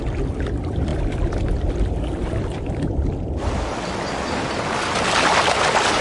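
Water: a low, muffled rumble, then about three and a half seconds in a sudden change to the bright rush and splash of a stream.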